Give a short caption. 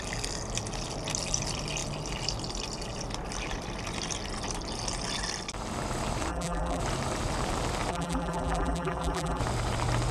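Thick pork-bone soup broth poured from a plastic takeout container into a shallow electric pan, splashing and trickling over the meat and potatoes.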